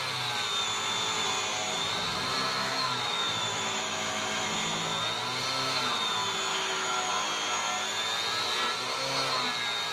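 Corded angle grinder grinding through the metal fixings of a trailer tub. It makes a loud, steady whine whose pitch rises and falls slowly, about every two seconds.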